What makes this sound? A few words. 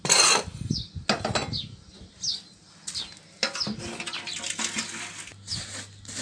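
scraping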